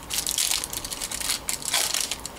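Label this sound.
card wrappers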